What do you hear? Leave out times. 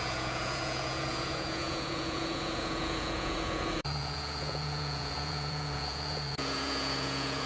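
Case IH tractor's diesel engine running steadily with a high whine over it, heard in several short clips spliced together, its pitch shifting at each cut.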